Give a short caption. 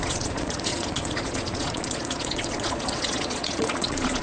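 Chicken pieces in a yoghurt gravy simmering in an oily pan, a faint steady sizzle dotted with many small crackles and pops, as a spatula stirs through it.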